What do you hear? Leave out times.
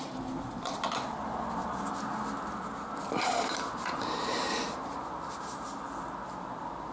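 Short clusters of metal clicks and clinks from an open-end spanner tightening the nut on a threaded steel rod, which clamps a stack of glued wooden discs together, with handling rattles in between.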